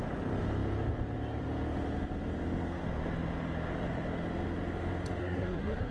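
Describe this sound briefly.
Bajaj Boxer BM 150's single-cylinder four-stroke engine running as the motorcycle rides along.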